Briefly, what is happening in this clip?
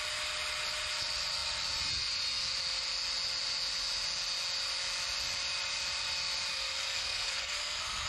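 A handheld power tool running steadily for the whole stretch: a loud, even hiss with a steady whine, and some uneven low thuds from handling.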